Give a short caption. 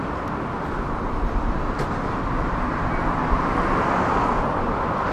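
City street traffic.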